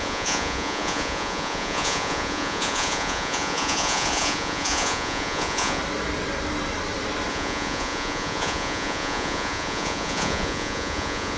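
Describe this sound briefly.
Scattered clinks and knocks of bowls and utensils being handled, over a steady mechanical hum.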